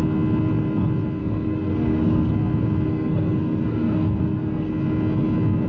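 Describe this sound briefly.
Jet airliner's turbofan engines running at climb thrust just after takeoff, heard inside the cabin: a steady, loud rumble with a hum of several fixed tones over it.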